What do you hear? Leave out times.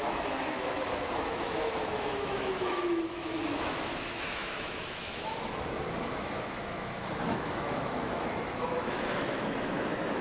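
R46 subway train entering an underground station, its traction motors whining and falling steadily in pitch as it slows, over continuous wheel-on-rail noise.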